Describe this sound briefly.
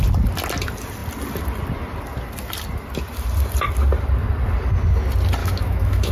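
Pieces of pork going into a large pot of hot water, making a few small wet splashes and clicks over a steady low rumble.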